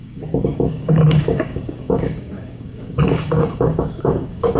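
Handling noise as a compression tester's brass fitting is screwed by hand into the spark plug hole of a two-stroke hedge trimmer: irregular light scraping and rubbing of hands, hose and rubber-booted gauge against the tool, in two spells, the second longer.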